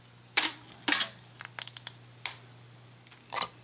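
Clear plastic packaging being handled: a pull tab on the case is peeled off and the lid worked loose. It gives a series of short, sharp plastic clicks and crackles, the loudest about half a second and a second in and again near the end.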